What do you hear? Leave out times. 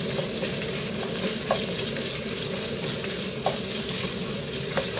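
Chicken, garlic and sliced onion frying in a non-stick pot with a steady sizzle, as a wooden spoon stirs and now and then taps against the pot.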